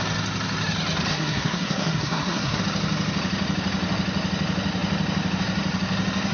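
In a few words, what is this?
motorcycle engine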